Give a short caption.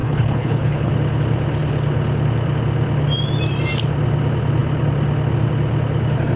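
Kubota SVL90 tracked skid steer's diesel engine running steadily under load, with a few light knocks and clicks now and then.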